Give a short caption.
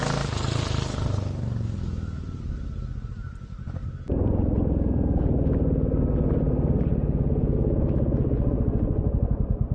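Royal Enfield Classic 350's single-cylinder engine running while the motorcycle is ridden, mixed with wind noise on the microphone.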